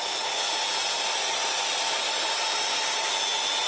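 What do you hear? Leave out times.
Electric rotary polisher running steadily with its pad pressed on a ceramic floor tile: an even motor whine over the rubbing of the pad on the tile as scratches are polished out of the tile surface.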